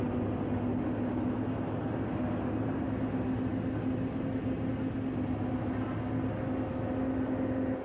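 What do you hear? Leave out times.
Heavy machinery engine running at a steady speed, a constant drone.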